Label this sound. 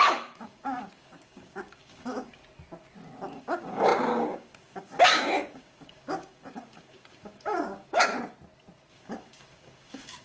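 puppy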